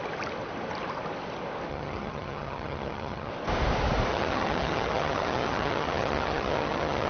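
River water rushing steadily over a gravel riffle. About three and a half seconds in it turns louder, with wind buffeting the microphone for a moment.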